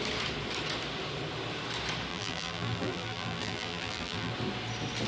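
Model Railjet train running on a layout's track: a steady low hum with irregular clicking of the wheels over rail joints and points.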